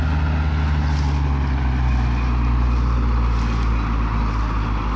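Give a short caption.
Heavy vehicle engines labouring under load as an MTZ-80 tractor tries to tow a loaded ZIL-130 truck out of mud.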